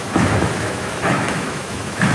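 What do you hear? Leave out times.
Boxing sparring.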